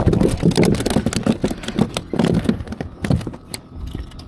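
A rapid, irregular run of clicks and knocks, thinning out and quieter after about three and a half seconds.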